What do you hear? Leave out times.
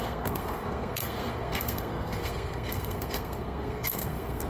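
Vise-grip locking pliers clinking and scraping against the steel ring and bearing inside a Rolls-Royce wheel hub as the ring is gripped and worked loose: a few sharp metallic clicks.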